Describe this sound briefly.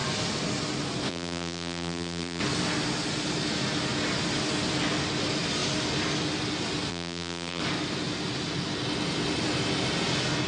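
CNC wood lathe running, its cutter shaving a spinning wooden spindle.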